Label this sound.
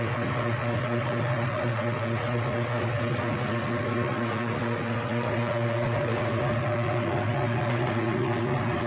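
hum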